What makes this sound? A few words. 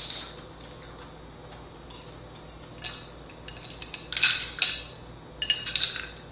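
cutlery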